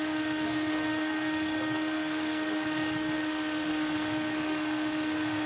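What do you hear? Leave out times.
Cessna 172SP's four-cylinder Lycoming engine idling on the ground, heard inside the cabin as a steady, unchanging hum over an even hiss.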